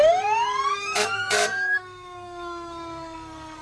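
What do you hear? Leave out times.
Fire engine sirens: quick rising whoops and one longer rising wail.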